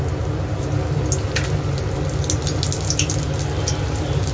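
Bread pakoras sizzling and crackling in hot oil in an iron kadhai. This is their second fry at medium flame, to turn them golden brown. A steady low rumble runs underneath, and the crackles grow denser about halfway through.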